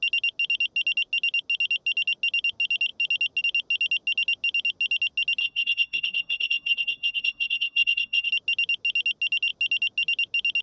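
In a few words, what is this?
drone buzzer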